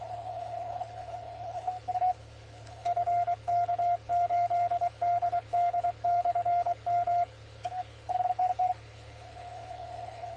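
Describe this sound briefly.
Morse code (CW) from a ham radio transceiver, a single tone keyed on and off. Stretches of a weaker signal in receiver hiss, the other station heard, alternate with stretches of a loud, clean keyed tone, which is the operator's own transmission sent from the keyer and heard as sidetone. There is a low hum underneath.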